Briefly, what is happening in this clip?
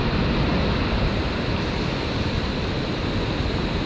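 Surf breaking on a beach with wind rumbling on the microphone, a steady noisy wash.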